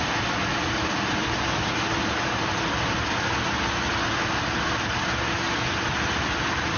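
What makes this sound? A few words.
road traffic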